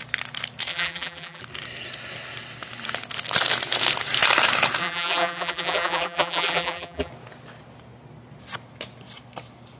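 Foil trading-card booster pack wrapper crinkling and tearing open, loudest from about three and a half to six and a half seconds in, then a few faint clicks as the cards are handled.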